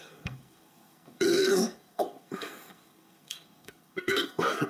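A man burps loudly once, about one and a half seconds in, a short pitched belch that falls in pitch. Several shorter, quieter mouth sounds follow.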